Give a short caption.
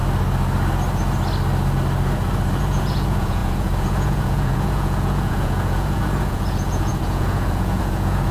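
A small motor cruiser's engine running steadily while the boat moves slowly along a canal, heard as a low, even hum from the bow.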